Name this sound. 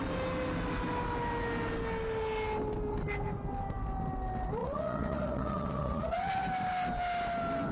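siren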